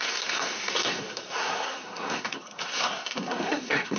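Unpacking noise: a bubble-wrapped unit lifted out of a cardboard box and paper sheets handled, with crinkling plastic, rustling paper and irregular light knocks, the sharpest near the end.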